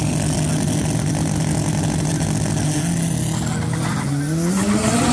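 Drag-racing car's engine running at a steady speed, then revving up with a rising pitch about four seconds in.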